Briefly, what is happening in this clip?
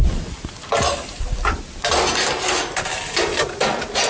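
Handling noise from PVC pipe, a metal hanging pipe and a steel chain being worked into place over a sump pit.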